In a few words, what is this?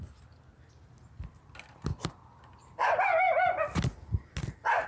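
dog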